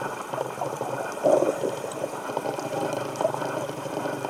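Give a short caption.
Underwater ambience picked up by a camera beneath the surface.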